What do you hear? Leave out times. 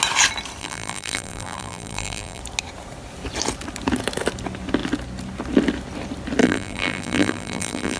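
Close-up mouth sounds of wet Ural clay being bitten and chewed off a metal spoon: many short crunches and squishy chewing.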